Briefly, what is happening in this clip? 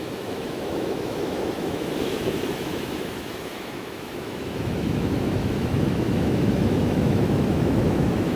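Ocean surf washing on the beach, with wind on the microphone.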